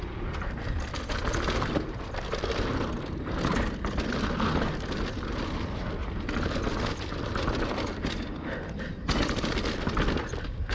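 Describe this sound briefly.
Mountain bike rolling fast down a dirt singletrack: tyres crackling over dirt and dry leaves, with a steady stream of rattles and knocks from the bike over bumps and a heavy low rumble of wind on the camera's microphone.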